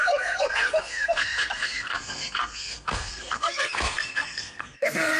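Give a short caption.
Laughter.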